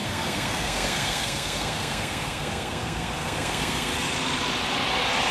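Cars driving slowly past one after another, their engines and exhausts running under a steady road noise. There is a short high chirp right at the start, and near the end a car's engine climbs in pitch as it accelerates close by.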